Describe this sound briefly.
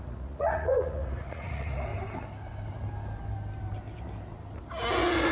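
Donkey braying.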